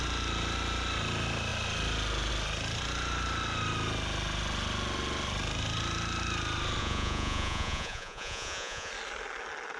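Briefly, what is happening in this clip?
Chicago Electric reciprocating saw running under load, its blade cutting through a nailed wooden pallet board.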